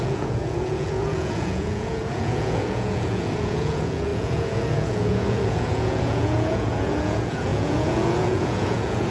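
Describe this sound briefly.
Several V8 demolition derby cars' engines revving hard over and over, their pitch sweeping up and down as they ram and push one another.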